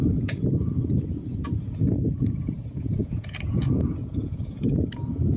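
Wind buffeting the microphone in uneven low gusts, with a steady high-pitched insect drone behind it and a few faint clicks.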